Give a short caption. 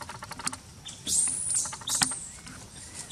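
Scattered short, high-pitched animal chirps and squeaks.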